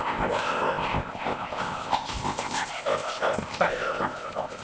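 Springer spaniel panting and whining close by, in short irregular sounds.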